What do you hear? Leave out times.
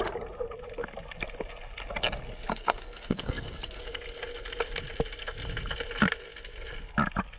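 An underwater camera on a night dive.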